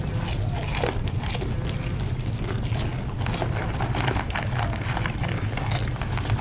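Paper popcorn bag crinkling and rustling in quick, irregular crackles as a deer pushes its muzzle into it and eats from it.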